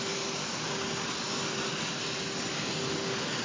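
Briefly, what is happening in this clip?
Jet engines of Air Force One, a four-engine Boeing 747-based VC-25A, running steadily as it rolls along the runway. A broad rush carries a steady high whine and a low, evenly pulsing hum.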